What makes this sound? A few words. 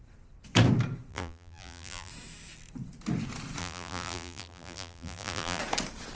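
paper money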